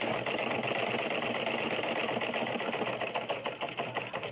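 Vintage black sewing machine stitching: a fast, even run of needle strokes, about ten a second, that fades and stops near the end.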